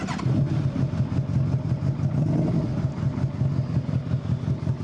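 1999 Yamaha Royal Star Venture's 1300cc carbureted V4 engine idling steadily, with an evenly pulsing exhaust note. It has a little growl that is not the stock sound, which the seller puts down to the baffles probably having been taken out of the mufflers.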